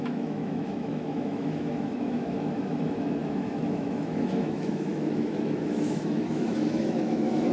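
Bladesmith's forge-welding furnace running steadily at full power, a continuous low, even noise from a furnace held at about 1550 °C. A few faint brief hisses come over it about four and a half to six and a half seconds in.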